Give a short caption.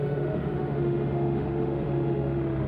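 Diesel railcar engine pulling away under power, heard from inside the car, with a roaring running sound.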